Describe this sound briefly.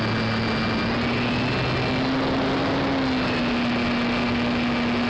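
Onboard sound of an RC plane's brushless motor and propeller.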